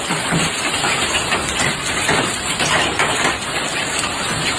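Hail falling hard: a dense, steady rush of hailstones landing, with frequent louder single strikes scattered irregularly through it.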